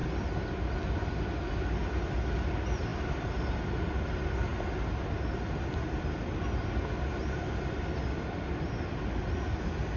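Steady low rumble of outdoor urban background noise, with faint short high chirps now and then.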